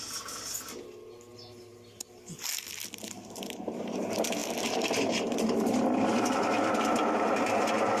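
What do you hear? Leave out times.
Maytag Insignia top-loading washer agitating with an empty tub, its motor and transmission running steadily.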